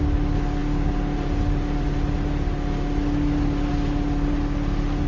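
19-foot motorboat's engine running at a steady cruising speed with a constant drone, mixed with wind on the microphone and water rushing past the hull.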